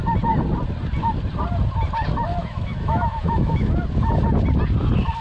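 Many overlapping short, high-pitched calls of snow geese, several a second, over a low rumble.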